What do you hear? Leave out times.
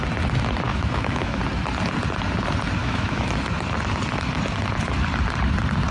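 Steady rain falling, a dense patter of many small drop ticks that keeps an even level throughout, over a low rumble.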